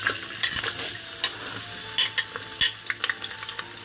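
Chopped carrots hitting hot oil in a metal pot and frying: a sizzle that starts suddenly, with sharp crackling pops and clicks throughout.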